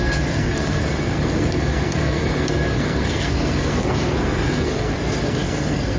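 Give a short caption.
A steady low hum, like a motor running at a distance, carries on throughout. Over it a bird gives two short runs of quick high chirps, and branches and leaves rustle and snap lightly as a hand grips the fruit.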